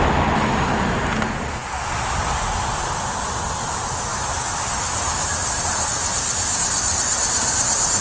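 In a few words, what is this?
crossing bell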